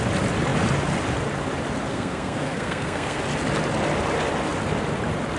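Steady harbour ambience of wind and water noise, with a faint low engine hum from the ship and tugboats working in the harbour.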